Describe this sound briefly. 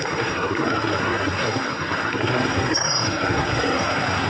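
A vehicle travelling along a rough dirt track: a steady engine and rumble noise, with a few short high chirps above it.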